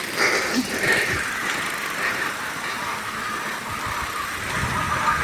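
Mountain bikes rolling along a dirt road: a steady, quiet noise of tyres on dirt, growing a little louder near the end.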